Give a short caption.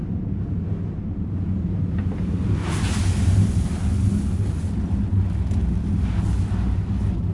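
Wind-driven millstones and gearing of a tower windmill running, a steady low rumble as the stones grind wheat.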